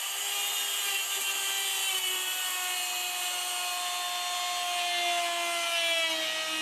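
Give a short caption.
Electric die grinder running with a rotary burr carving into wood: a steady high whine over a gritty grinding hiss.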